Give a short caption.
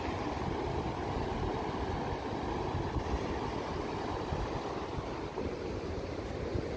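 Wind buffeting the microphone in an irregular low rumble, over the steady noise of heavy surf breaking on a sandy beach.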